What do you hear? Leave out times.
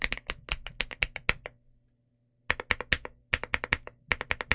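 Rainy75 mechanical keyboard with KiiBOOM Topaz linear switches and ABS Cherry-profile keycaps, typed on quickly and steadily.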